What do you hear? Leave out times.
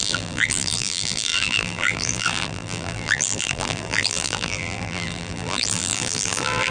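Long-tailed macaques squealing.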